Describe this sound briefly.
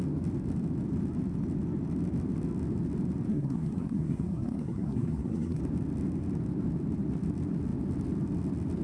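Boeing 737-800's CFM56-7B jet engines at takeoff thrust, heard from inside the cabin as a steady low rumble with rushing air, through lift-off and the initial climb.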